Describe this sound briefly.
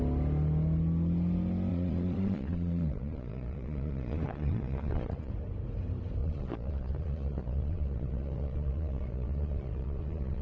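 Datsun 120Y's L18 inline-four accelerating, heard from inside the cabin.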